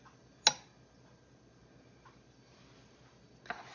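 A single sharp click or tap about two-thirds of a second in, with quiet room tone around it and a faint rustle near the end.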